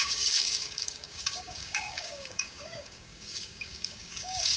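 A dove cooing: several short coos that slide downward in pitch, the longest near the end, over a faint high hiss, with a few sharp clicks.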